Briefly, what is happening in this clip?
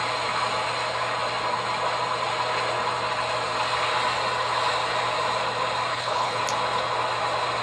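A steady mechanical drone with a constant low hum underneath, like a motor running at an unchanging speed.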